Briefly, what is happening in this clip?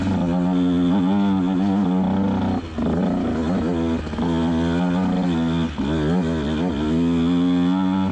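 Husqvarna TC 150 dirt bike engine on the move.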